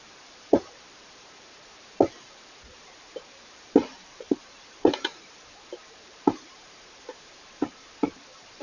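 Carolina wren pecking at sunflower seeds in a clear plastic window feeder: a dozen or so sharp, irregular knocks of its bill against the seeds and tray.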